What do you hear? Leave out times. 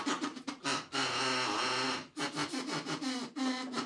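A man beatboxing into his cupped hands: rhythmic, breathy mouth and voice sounds in pulses.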